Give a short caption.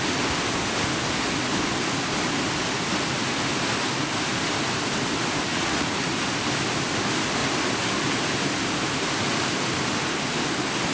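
Fast creek water rushing over falls, a loud, steady, even rush that does not change.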